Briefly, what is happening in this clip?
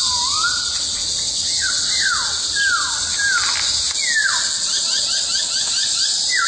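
Black-throated laughingthrush singing: phrases of clear whistled falling slurs and quick runs of repeated notes, with short pauses between phrases.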